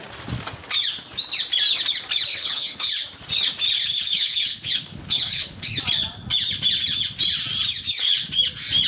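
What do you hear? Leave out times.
A flock of caged budgerigars chattering and chirping, with bursts of wing flapping.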